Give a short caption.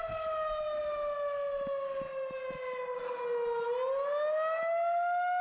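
Federal Signal 2001-130 outdoor warning siren sounding loud.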